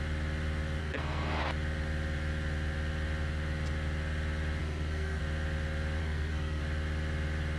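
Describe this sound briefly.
Cessna 172's engine and propeller running steadily at full power in the takeoff climb, heard inside the cabin.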